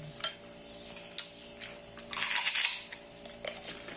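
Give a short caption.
Metal spoon tapping and scraping on a ceramic plate during a meal.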